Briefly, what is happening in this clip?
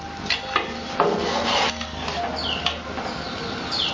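Steel spoon scraping vegetables out of a steel bowl and stirring them into a metal pot of boiling khichuri: rasping scrapes of metal on metal with a few knocks.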